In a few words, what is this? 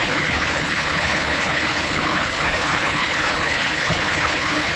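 ventilation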